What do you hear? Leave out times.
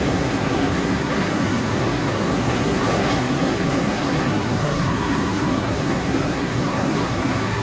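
A hydraulic horizontal fibre baler and its feed conveyor running: a steady machine hum with a constant tone.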